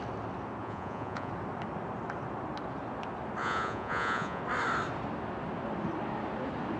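A crow cawing three times in quick succession, about half a second apart, roughly three and a half seconds in.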